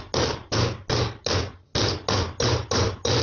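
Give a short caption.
Copper hammer striking a sealed ball bearing to drive it into the bore of a machined aluminium pulley.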